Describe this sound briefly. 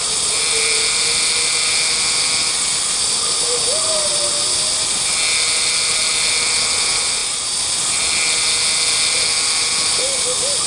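Harbor Freight mini-mill running.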